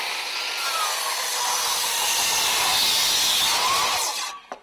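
Electric miter saw cutting through a wooden board: one loud, continuous cut with the motor's whine under the blade's rasp, stopping about four seconds in, followed by a few short clacks.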